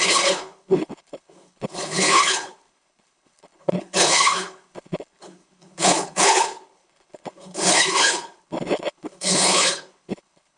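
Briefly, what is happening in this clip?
A saw file rasping across the teeth of an 1880s Richardson Bros. No. 7 rip saw held in a saw vise, sharpening it for rip cutting.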